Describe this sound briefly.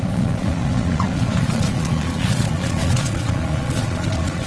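Whippet puppies scuffling on a fleece dog bed: light scratching and rustling clicks scattered through, over a steady low hum.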